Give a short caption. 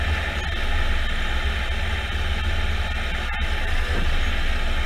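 Jarcrac Dual forwarder's diesel engine running steadily with a deep low hum while its hydraulic crane loads pulpwood logs.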